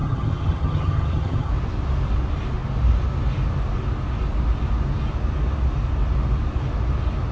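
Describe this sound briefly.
Snooker shot: the cue tip strikes the cue ball.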